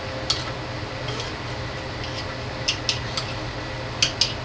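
Small utensil and gloved hands clicking and tapping against a metal muffin pan as seasoned chicken pieces are pressed and shaped into its cups: a scattered series of sharp taps, the loudest near the end, over a steady low hum.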